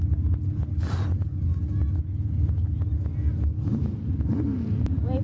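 Pickup truck engine running loud and low at a mud-bog start line, rising and falling in pitch twice near the end as it is revved. A short hiss comes about a second in.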